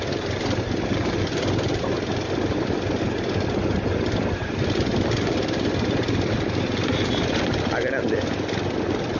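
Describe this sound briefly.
Motorcycle engine running while riding, with wind and road noise rushing over the microphone.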